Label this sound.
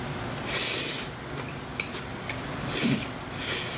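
noodle slurping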